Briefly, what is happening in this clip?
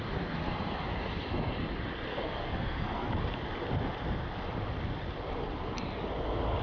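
Wind rushing over the microphone of a moving bicycle, mixed with the hiss of tyres on a wet road.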